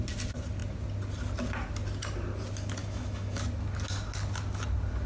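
Jumbo wooden craft sticks clicking and tapping against one another and the table as they are pushed under a rubber band around a cardboard roll: scattered, irregular light clicks over a low steady hum.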